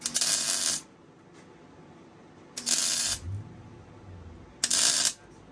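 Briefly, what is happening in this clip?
MIG welder laying short stitch welds on thin exhaust tubing.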